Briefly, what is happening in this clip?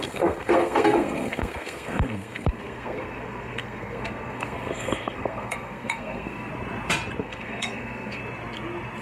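Plates and eating utensils clinking and knocking.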